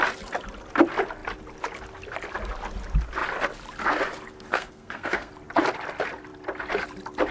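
Paddle strokes dipping and splashing in lake water beside a stand-up paddleboard, an uneven run of short splashes under a faint steady hum. A brief low wind rumble hits the microphone about three seconds in.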